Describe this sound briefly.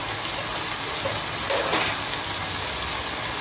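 Chicken pieces frying in oil in a non-stick kadai, a steady soft sizzle.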